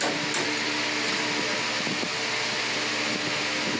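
A machine hums steadily on one fixed pitch, with a couple of sharp clicks in the first second and light knocks near the end as wood is handled.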